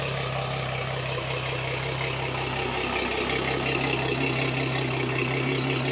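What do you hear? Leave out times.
Large outboard motor with its cowling off, idling steadily on the trailer.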